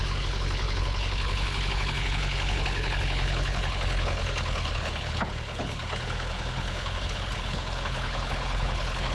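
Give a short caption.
Diesel engine of a Thaco truck overloaded with acacia logs, running steadily at low revs as the truck crawls over a rough dirt track.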